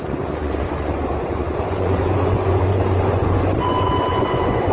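Wind buffeting the microphone over a steady low engine hum from a vehicle. A brief, steady high-pitched tone sounds a little after the middle.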